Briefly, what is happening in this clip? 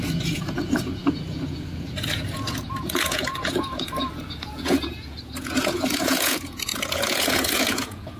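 A motor vehicle's hum fades out.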